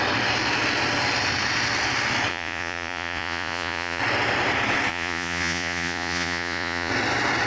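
Gas brazing torch flame hissing steadily as it heats the joint between a steel handle and the die stock ring. It cuts off suddenly near the end.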